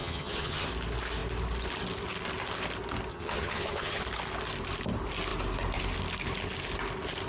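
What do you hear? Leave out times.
Clear plastic bag crinkling and rustling as it is handled and filled, with irregular sharper clicks of small plastic bottles knocking together inside it.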